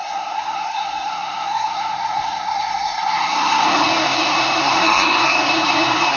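Handheld hair dryer blowing: a steady rush of air with a motor whine. The whine glides up to a higher pitch about three seconds in, and the dryer cuts off abruptly near the end.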